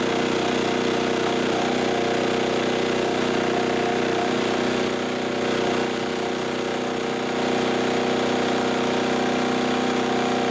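Military 2 kW diesel generator set's engine running at a steady speed, its level dipping slightly for a couple of seconds around the middle.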